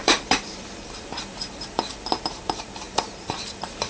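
Flour being tipped and tapped out of a bowl into a mixing bowl, with bowl and utensil knocking together. There are three sharp knocks in the first half-second, then a string of lighter, irregular taps.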